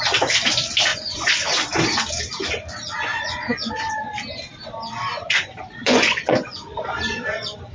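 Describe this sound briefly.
Yard ambience of short chirping and clucking bird calls.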